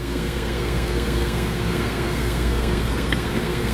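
Steady low hum of room background noise with a faint steady tone above it, and no speech.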